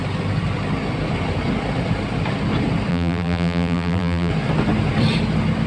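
Truck engine running steadily while driving, heard from inside the cab, with the rattle and rumble of the road coming through.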